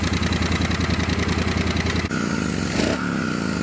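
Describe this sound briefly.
Triumph Bonneville T100 parallel-twin engine running through a handmade twin scrambler exhaust.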